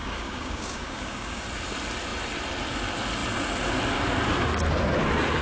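Low, steady rumble of background traffic, growing louder around three and a half to four and a half seconds in as a vehicle passes.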